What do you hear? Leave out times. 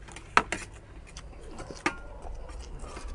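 Eating utensils clinking and scraping against a plate at irregular intervals, a few of the clinks sharp and loud, over a low steady hum.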